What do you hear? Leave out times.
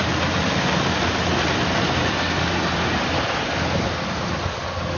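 Kubota DC-105X rice combine harvester running steadily under load as it cuts and threshes rice.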